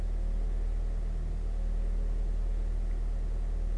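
2011 Toyota Corolla idling, heard from inside the cabin, with a steady low drone and a fast flutter from under the car, a noise that sounds like a helicopter. It appeared after a front wheel dropped into a deep pothole, and the owner can't tell whether it comes from the engine or the spring.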